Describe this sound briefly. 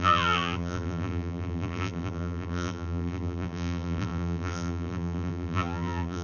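Newborn American pit bull terrier puppies whimpering while nursing.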